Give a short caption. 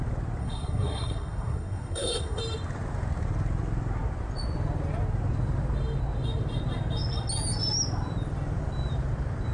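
Busy street-market ambience.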